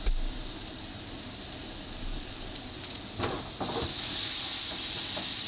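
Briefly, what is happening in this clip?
Food sizzling in hot oil in a pan while being stirred, with scattered clicks and scrapes of the utensil against the pan.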